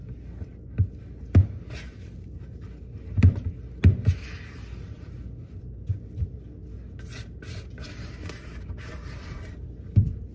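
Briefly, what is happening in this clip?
Silicone spatula stirring thick cookie dough in a plastic mixing bowl: irregular rubbing and scraping, with occasional knocks of the spatula against the bowl.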